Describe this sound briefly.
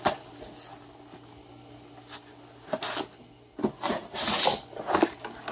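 Small cardboard boxes being lifted out, slid and set down on a table: scattered scrapes of cardboard and a few light knocks.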